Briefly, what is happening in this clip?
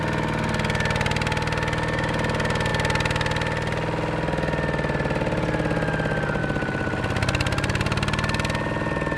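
Single-cylinder diesel engine of an old Kubota RT120 two-wheel walking tractor running steadily under load as it pulls a trailer loaded with rice sacks through a muddy rice field.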